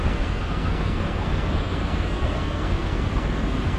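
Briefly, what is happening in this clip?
Beach ambience: wind buffeting the microphone over the steady wash of small waves on the shore.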